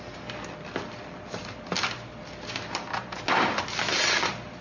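Hands handling a disposable aluminium foil baking pan on a granite countertop. A few faint clicks, then a sharp knock about three and a half seconds in, followed by about a second of crinkling rustle.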